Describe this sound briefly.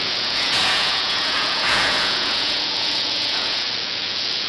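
Powered hand skinning knives running as a beef hide is taken off, giving a loud steady hiss over a faint low hum.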